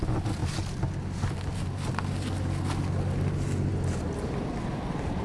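A steady low engine hum that fades out about two-thirds of the way through, with scattered faint clicks and wind noise on the microphone.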